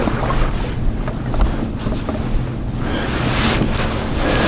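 Water sloshing against a small fishing boat's hull, over a steady low hum, with a few light knocks against the boat.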